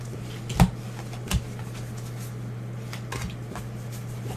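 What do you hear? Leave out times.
Baseball trading cards handled and flipped through in gloved hands.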